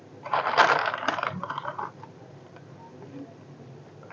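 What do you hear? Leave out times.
Crunchy snack chips crushed by hand over a plate of noodles.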